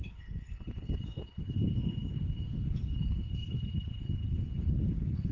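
Metal wind chimes ringing, several thin high notes overlapping and fading, over wind buffeting the microphone with a steady low rumble.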